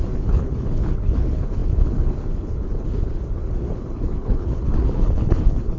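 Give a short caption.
Honda NC750X parallel-twin motorcycle on the move, heard under steady wind and road rush on the camera microphone.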